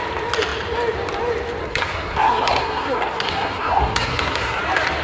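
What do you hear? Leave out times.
Ice hockey play heard from rinkside: sharp clacks of sticks striking the puck and each other, and knocks against the boards, with players shouting calls across the ice.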